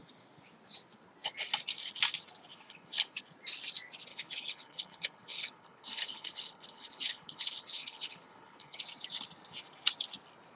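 Paper flower petals crinkling and rustling as fingers press and scrunch them into shape, in short, irregular bursts. It opens with a single sharp knock.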